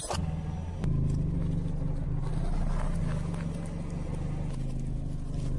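Car engine running slowly with a steady low hum as the tyre rolls over small objects on asphalt, with a sharp crack a little under half a second in and a few faint crackles.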